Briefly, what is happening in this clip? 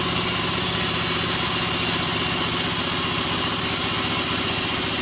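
Large band sawmill running steadily as a log on its carriage is fed through the blade: a loud, constant mechanical hum with no breaks or changes.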